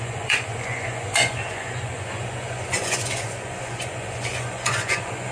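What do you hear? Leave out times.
Metal slotted spoon clanking and scraping in a metal kadai while serving cooked fish.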